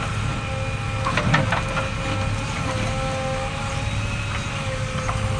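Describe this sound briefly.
A JCB 3DX backhoe loader's diesel engine running under load with a steady hydraulic whine as the backhoe arm digs.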